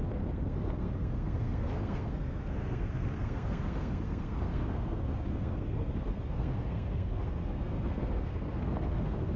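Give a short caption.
Steady road noise from a car driving on a wet expressway in the rain: tyre hiss on the wet surface and wind rumbling on the GoPro's microphone, with the weight in a deep rumble.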